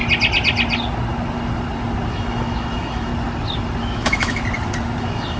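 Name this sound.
robin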